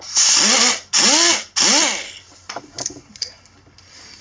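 Air die grinder with an abrasive surface-conditioning disc, given three short squeezes of the trigger as it touches up the last gasket residue on the aluminium cylinder base surface. Each burst is a rush of air with a whine that rises and falls as the tool spins up and winds down. A few faint clicks follow.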